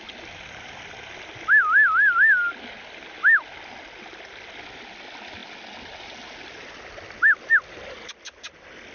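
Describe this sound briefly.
A small stream flowing steadily. Over it come clear, high whistled notes.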